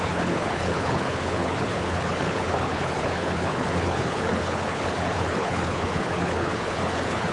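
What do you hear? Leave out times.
Steady rushing noise like running water, even throughout.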